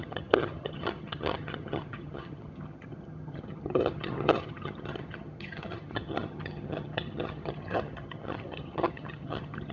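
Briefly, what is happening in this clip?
Close-up eating sounds from a person eating rice and curry by hand: chewing with crisp crunchy bites and fingers working the food on a steel plate.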